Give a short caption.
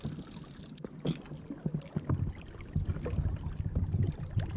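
Creek water sloshing and splashing close by as a wading angler works a landing net in the current while playing a hooked trout, with many small knocks.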